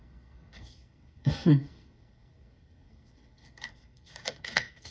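A deck of tarot cards being shuffled: a quick run of short riffling clicks starting a little past halfway. Before it, about one and a half seconds in, there is a brief vocal sound.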